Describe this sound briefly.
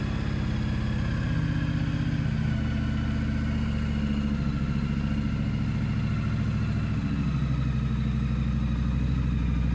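Triumph Scrambler 900's parallel-twin engine idling just after starting.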